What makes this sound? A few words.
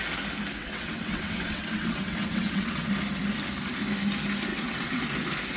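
toy train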